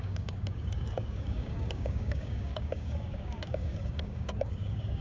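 A steel spoon clinking and scraping inside a stainless-steel tumbler as a dry chickpea-and-peanut snack mix is stirred, with irregular metallic clinks a couple of times a second, some briefly ringing. A steady low rumble of street traffic runs underneath.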